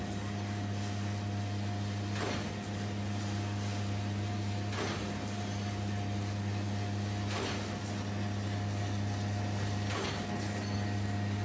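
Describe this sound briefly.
High-speed wire straightening and cutting machine running.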